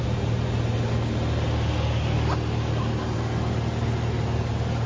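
A light airplane's engine and propeller droning steadily at a constant pitch, heard from inside the cabin in flight.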